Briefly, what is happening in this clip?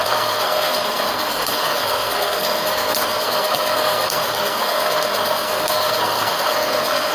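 Small electric fan running steadily with a faint whine, and about eight sharp taps scattered through.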